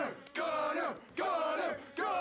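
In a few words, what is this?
chanting crowd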